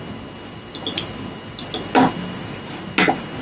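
Sharp clicks from a computer mouse being operated: one at the start, then two about a second apart past the middle, with fainter high ticks between them.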